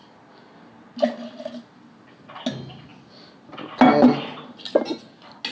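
Glass bottle and jigger clinking and knocking against each other and a granite countertop while gin is measured out, a few scattered knocks with the loudest, a sharp double knock, about three and a half seconds in.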